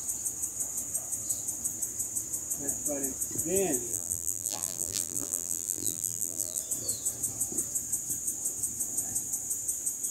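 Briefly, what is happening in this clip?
Crickets chirping in a steady, fast-pulsing high-pitched trill, with a few soft knocks.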